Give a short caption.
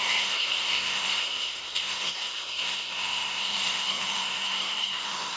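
A few light handling clicks.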